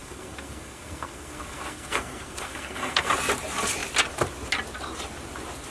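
Thin poles of a bed frame clicking and knocking against each other, with rustling of vine cord, as the slats are lashed together by hand. Quiet at first, then a run of scattered light clicks from about one and a half seconds in.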